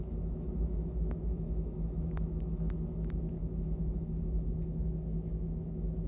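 Airbus A320 cabin noise: a steady rumble of engines and airflow with a constant low hum, and a few light clicks scattered through it.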